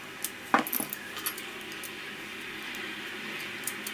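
Small sharp clicks and taps of a smartphone's display assembly and plastic frame being handled, the loudest a quick cluster about a second in and two light ticks near the end.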